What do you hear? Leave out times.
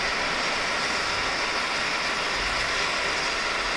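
GWR 94xx-class 0-6-0 pannier tank steam locomotive with steam escaping in a loud, steady hiss.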